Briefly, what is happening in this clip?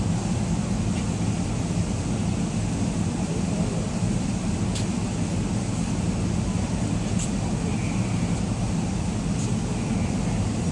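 Steady ventilation roar with a low machinery hum filling a large indoor arena, with a few faint clicks.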